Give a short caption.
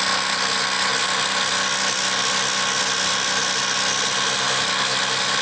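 HILTI 12-volt cordless impact driver hammering steadily under heavy load as it bores a 1¼-inch speed bore spade bit into wood.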